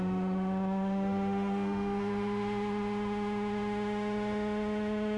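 Onboard sound of an F1000 formula car's 1000cc motorcycle engine pulling steadily in one gear, its pitch rising slowly and evenly with no gear changes.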